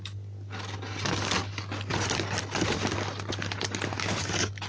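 Brown paper takeaway bag crinkling and rustling as a hand rummages inside it, starting about a second in and running for about four seconds.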